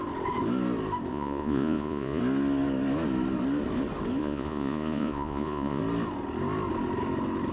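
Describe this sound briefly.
Dirt bike engine being ridden off-road, revving up and down continuously.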